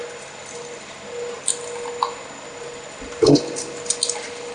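Small clicks and taps from working a soldering iron and solder wick over a circuit board, with one louder knock about three and a half seconds in, over a faint steady hum.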